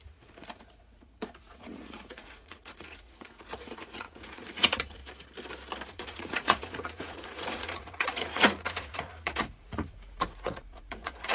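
Cardboard box being opened and unpacked by hand: cardboard flaps rubbing and rustling, with many irregular clicks and crackles from a clear plastic blister tray of parts being handled.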